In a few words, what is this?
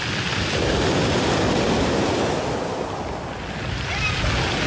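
ocean waves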